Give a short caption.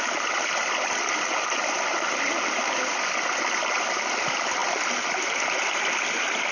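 Shallow rocky creek running steadily over stones and a small cascade, a continuous rushing babble.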